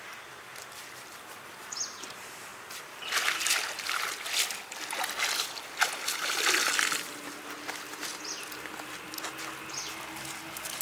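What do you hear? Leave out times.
Cast net being hauled up out of a pond.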